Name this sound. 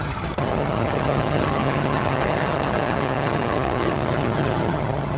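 vehicle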